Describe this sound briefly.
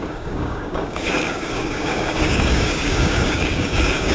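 Mountain bike rolling along a dirt trail: tyres rumbling over the ground with rattling from the bike and wind on the microphone.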